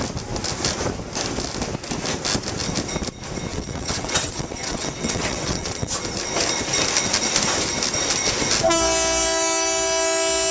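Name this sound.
train horn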